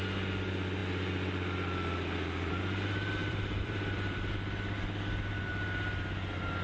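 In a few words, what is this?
tractor engine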